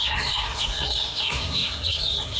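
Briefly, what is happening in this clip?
A brood of Pekin ducklings peeping continuously, a fast stream of short, high, falling peeps.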